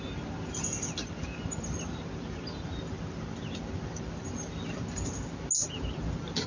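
Black-capped chickadee giving thin, high call notes: several faint ones, and one louder, sharp note that falls in pitch about five and a half seconds in.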